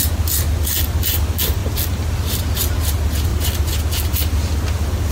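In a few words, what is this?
safety razor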